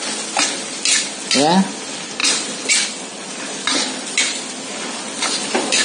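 Metal spatula scraping and turning food in a stainless steel wok, about two strokes a second, over the steady sizzle of vegetable stalks stir-frying.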